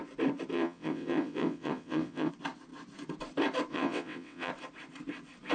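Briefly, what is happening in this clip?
Pointed wooden stylus scratching the black coating off scratch-art paper in short rasping strokes. A brief scrape, a pause.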